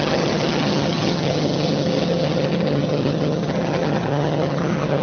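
Budweiser Rocket Car's hybrid rocket engine firing just after ignition: a loud, steady rushing noise with a faint steady hum running through it.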